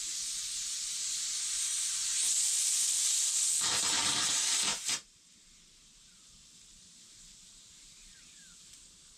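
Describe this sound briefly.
Pressure cooker building steam: a hiss that grows steadily louder.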